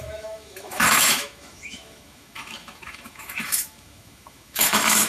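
Two brief jangling rattles, one about a second in and one near the end, with a few faint clicks between.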